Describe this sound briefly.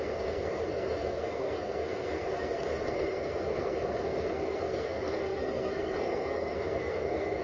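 Siemens Desiro VT642 diesel railcar's engine running with a steady drone as the train pulls away.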